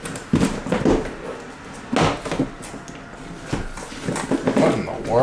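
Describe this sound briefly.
A cardboard shipping case being cut open and handled: scraping and tearing of cardboard and tape, with sharp knocks as the shrink-wrapped card boxes inside are moved and set down.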